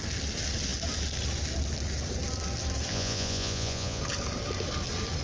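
Steady beach ambience: a constant hiss of surf and wind with a low rumble on the microphone, and faint distant voices.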